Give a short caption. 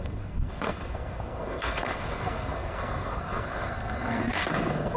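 Skateboard wheels rolling on concrete with a steady rumble, broken by several sharp clacks of the board striking the ground.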